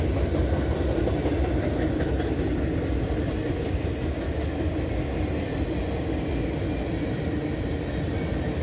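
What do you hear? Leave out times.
Freight cars of a Norfolk Southern train rolling past at close range.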